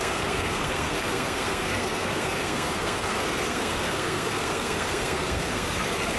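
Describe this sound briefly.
Steady rain falling on gravel and grass, an even hiss with no let-up.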